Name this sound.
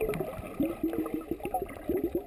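underwater bubbles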